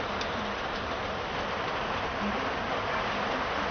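Pork simmering and sizzling in a pan of reduced sauce on a gas stove: a steady hiss.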